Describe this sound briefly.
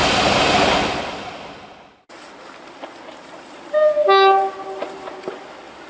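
Diesel locomotive running loudly.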